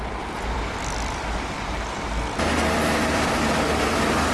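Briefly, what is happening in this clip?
Heavy diesel earthmoving machinery, a bulldozer and dump trucks, running steadily with a deep rumble.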